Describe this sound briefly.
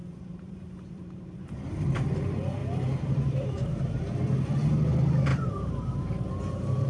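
Mercedes-Benz Conecto O345 G articulated bus's engine running steadily.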